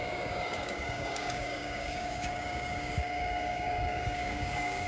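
Aircraft refuelling: a fuel pump running with a steady whine while fuel flows through the nozzle into the wing tank, over an uneven low rumble.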